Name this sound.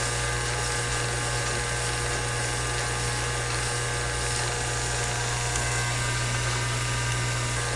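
electrical hum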